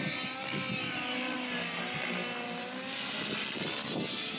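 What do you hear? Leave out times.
700-size radio-controlled nitro helicopter flying aerobatics, its engine and rotor whine rising and falling in pitch through the flips and turns.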